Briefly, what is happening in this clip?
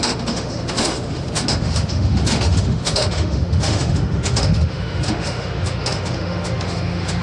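Farm tractor engine running steadily while it pulls a cabbage transplanter, a continuous low hum.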